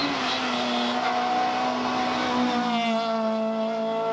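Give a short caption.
Rally car engines at full throttle on a tarmac hillclimb, one car after another.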